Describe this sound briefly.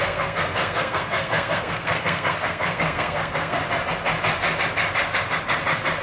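Victorian Railways NA class 2-6-2T narrow-gauge steam locomotive working hard, its exhaust beating in a quick, even rhythm with steam hiss, growing steadily louder.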